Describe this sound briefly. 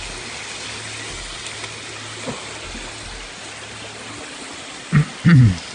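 Slices of sika deer heart frying in a pan over campfire embers: a faint, steady sizzle.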